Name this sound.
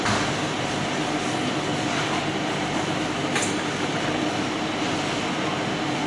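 background drone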